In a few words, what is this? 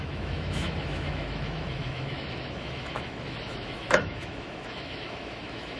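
skateboard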